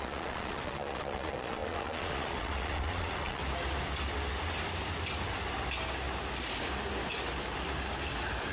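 Giant plov kazan boiling hard over a full fire: a steady rumbling hiss, with a long-handled metal ladle knocking and scraping against the cauldron every second or two.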